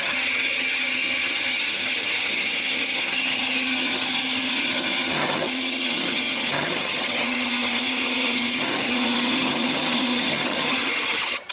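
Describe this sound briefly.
Makita reciprocating saw cutting through square steel tubing clamped in a vise: a steady motor hum with the blade's cutting noise in the metal.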